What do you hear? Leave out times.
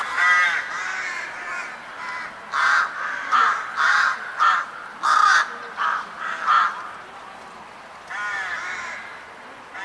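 Several crows cawing, their calls overlapping.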